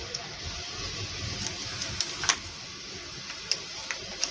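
Ice cubes dropped into glasses of thick mango milkshake, giving a few short, light clicks against the glass, the loudest about halfway through, over a steady low hiss.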